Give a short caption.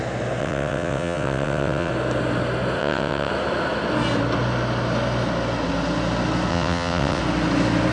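Bobcat S185 skid-steer loader's diesel engine running continuously, its pitch shifting up and down again and again as it works.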